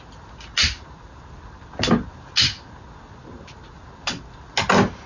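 Six or so sharp clicks and short scrapes, irregularly spaced, as a candle on a small home altar is lit and things on the altar are handled.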